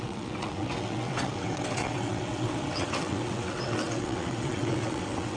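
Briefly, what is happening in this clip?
2012 Volkswagen Beetle Turbo's engine running as the car creeps forward at low speed, a steady low hum.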